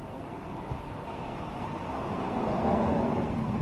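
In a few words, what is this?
traffic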